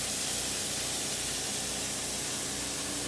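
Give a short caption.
Janilink portable carpet extractor running steadily, its motor humming as the wand passes over carpet.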